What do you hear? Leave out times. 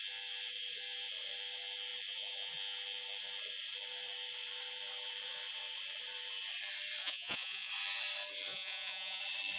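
Cartridge pen tattoo machine running steadily with a high, even buzz as the needle lines ink into the skin of a forearm.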